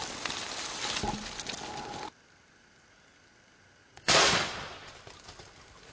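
A single loud shotgun shot about four seconds in, fading quickly. Before it, rustling and brushing through undergrowth cuts off abruptly into dead silence.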